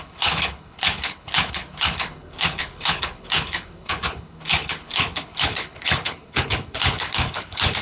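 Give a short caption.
Olivetti Lettera 32 manual typewriter being typed on.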